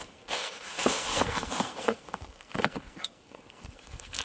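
Rustling and crinkling of packaging being handled, plastic bags and a cardboard box, with a few light knocks and clicks. Busiest in the first second and a half, then quieter and more scattered.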